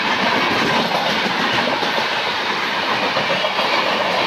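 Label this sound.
passenger train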